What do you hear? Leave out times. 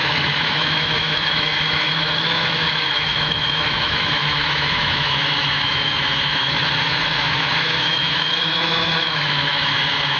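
Electric motors and large two-blade propellers of a hexacopter running in flight, a steady buzzing hum whose pitch wavers up and down as the motors change speed.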